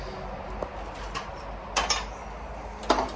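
Knocks and clinks of old metal and junk being shifted as an old metal lantern is pulled from a packed pile, the loudest a sharp knock about three seconds in.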